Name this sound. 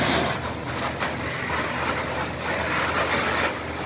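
fire engine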